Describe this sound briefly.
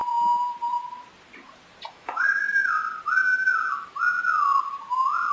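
A person whistling a slow tune.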